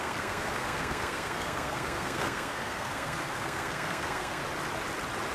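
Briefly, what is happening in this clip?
Small woodland stream running with a steady rush of water, broken by a few faint clicks of twigs and dead leaves being handled.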